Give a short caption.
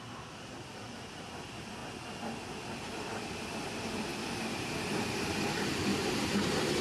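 Mariazellerbahn narrow-gauge train running on the rails.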